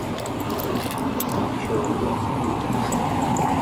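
Steady rushing noise on a police body camera's microphone as the officer walks, with a few faint jingling clicks of gear.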